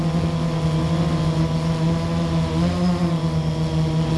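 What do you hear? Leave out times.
Blade 350 QX quadcopter's four electric motors and propellers buzzing loud and close, heard from the GoPro on board. The pitch wavers up and down as the throttle changes during lift-off and climb, and holds steady in between.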